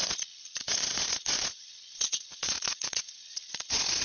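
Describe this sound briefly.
MIG welder laying short welds on a steel bracket.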